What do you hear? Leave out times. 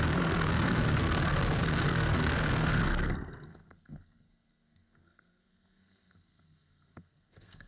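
Kart engine running loud and steady close to the onboard microphone while the kart is stationary.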